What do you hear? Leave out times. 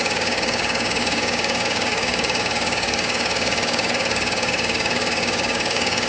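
Film projector running steadily: an even mechanical drone with many fixed tones that does not change.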